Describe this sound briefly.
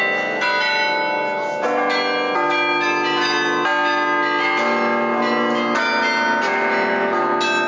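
The Bruges Belfry carillon heard close up, playing a tune: many tuned bronze bells struck in quick succession, each note ringing on and overlapping the next.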